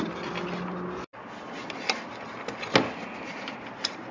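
A faint steady low hum for about a second, a brief dropout, then a few sharp clicks about a second apart as motorcycle body panels, wiring and a hand tool are handled.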